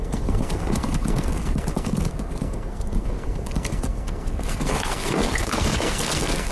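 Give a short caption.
Bharal (blue sheep) hooves clattering irregularly on rock and snow as the herd runs across a steep slope.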